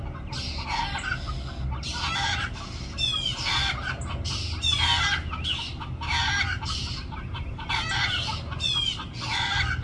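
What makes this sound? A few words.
chicken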